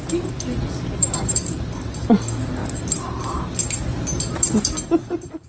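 A child and a small dog moving about on a couch: soft rustling and light clicks over a low hum, with one short falling whine about two seconds in. The sound cuts off shortly before the end.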